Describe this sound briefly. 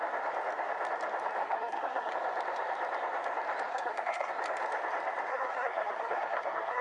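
LGB G-scale model train rolling along brass track: a steady, fast clatter of its wheels on the rails, heard close up from the moving train.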